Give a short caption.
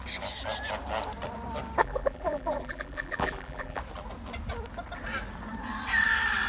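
Roosters crowing several times, long drawn-out crows, with chickens clucking in between.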